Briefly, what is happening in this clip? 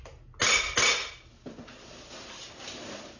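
Pistol shots, about two dozen sharp cracks fired singly and in quick pairs and threes, in separate strings with abrupt cuts to silence between some of them.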